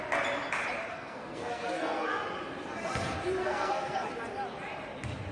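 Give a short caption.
Basketball bouncing on a hardwood gym floor, a few separate thuds, under steady spectator chatter in a large, echoing gym.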